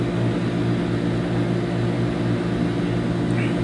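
Steady low hum of an air conditioner, a few even tones under a faint hiss.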